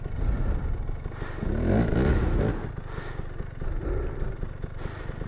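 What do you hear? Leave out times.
Dirt bike engine running at low speed over rough trail, with frequent knocks, clatter and scraping as the bike works over rocks and roots.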